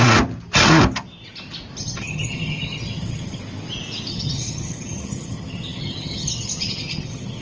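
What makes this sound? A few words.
cordless drill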